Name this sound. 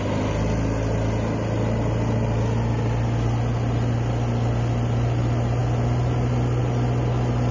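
tractor engine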